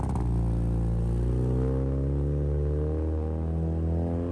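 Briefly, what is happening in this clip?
Mazda CX-7's four-cylinder engine revved repeatedly from idle through a tuned exhaust (factory rear muffler removed, a straight-through resonator and an Akrapovič tip): about ten short blips rising and falling in pitch.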